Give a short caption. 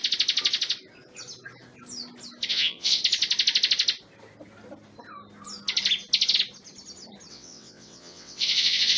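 Ciblek gunung, a prinia, singing.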